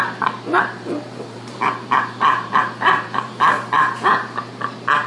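Hyacinth macaws making a series of short, sharp calls, a few scattered at first, then a steady run of about three a second.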